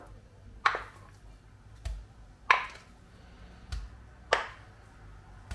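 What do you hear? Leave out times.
Irregular light knocks and clicks of kitchen work: utensils, dishes and a baking tray being handled.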